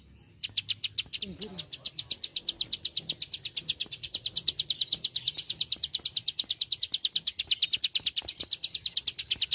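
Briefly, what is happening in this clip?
Plain prinia (prenjak sawah) giving its dry 'klik-klik' clicking call.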